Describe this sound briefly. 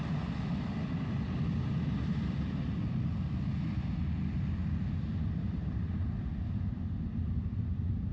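Boeing 737-74U Business Jet's CFM56-7 turbofan engines on the landing rollout: a loud, steady low rumble.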